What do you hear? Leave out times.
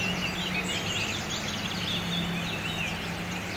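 Birds chirping and calling in the trees of a wooded gorge, many short calls overlapping, over a steady low hum.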